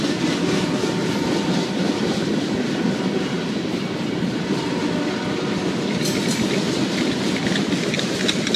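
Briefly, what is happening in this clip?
Union Pacific freight locomotive's air horn sounding the grade-crossing signal.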